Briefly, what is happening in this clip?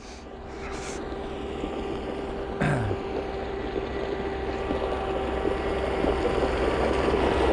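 A New Holland tractor towing a twin-axle tipping trailer drives past on a gravel track.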